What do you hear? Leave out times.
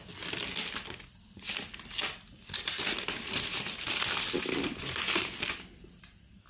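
Clear plastic shrink-wrap crinkling and tearing in irregular bursts as it is picked at, cut with scissors and pulled off a cardboard box set, with a few short pauses between bursts.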